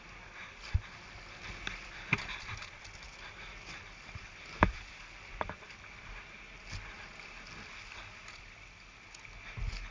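Eight-oared rowing shell paddling along: steady rush of water against the hull and blades, with a few sharp knocks from the oars and rigging, the loudest about four and a half seconds in.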